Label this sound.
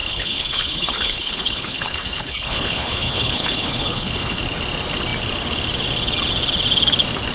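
cricket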